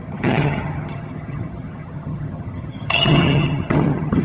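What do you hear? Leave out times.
Baseballs bouncing on a hardwood gym floor and being fielded into a glove: sharp knocks in three quick clusters, each echoing around the large gym.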